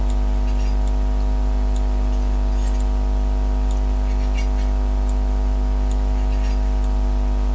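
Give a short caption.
Steady low hum made of several even, unchanging tones over a deep rumble, holding at the same level and pitch throughout, with a few faint murmured voice fragments.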